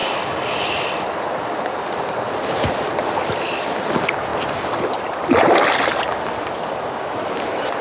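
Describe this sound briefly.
Low, steady rush of river current around wading anglers.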